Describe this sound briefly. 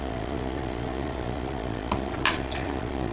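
Steady low background hum.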